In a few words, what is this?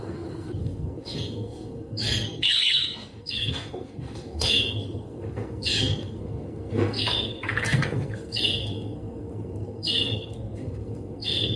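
bird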